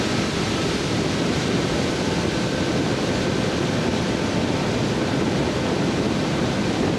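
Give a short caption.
A fishing boat's motor getting under way.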